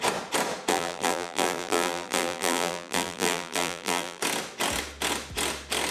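Steady hammer blows on metal parts of a car's rear suspension, about three blows a second, each with a short ring.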